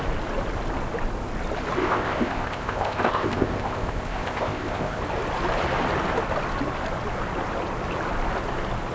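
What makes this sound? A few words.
waves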